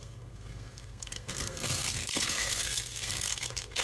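Foil Yu-Gi-Oh booster pack wrapper being torn open and crinkled in the hands, starting about a second in as a dense run of sharp crackles.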